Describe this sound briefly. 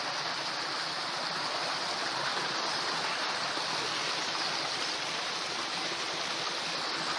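Mountain creek cascading over boulders in small falls, a steady rushing of water.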